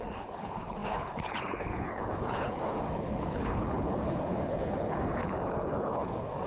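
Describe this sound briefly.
Sea water sloshing and splashing around an action camera held at water level while surfing, with wind on the microphone.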